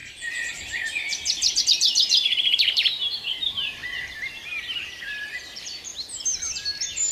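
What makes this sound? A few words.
birds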